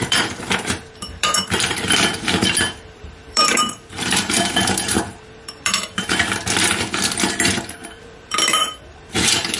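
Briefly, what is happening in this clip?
Ice cubes dropped by hand into drinking glasses, clinking and rattling against the glass in about a dozen separate bursts.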